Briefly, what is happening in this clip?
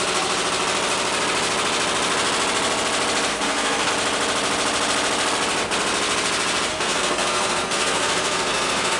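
Loud machinery in a cricket bat workshop running steadily, a dense rattling machine noise with a constant hum that does not let up.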